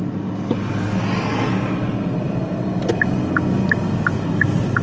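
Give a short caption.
A car driving on city streets: a steady low hum of engine and tyres, with other vehicles swelling past a few times.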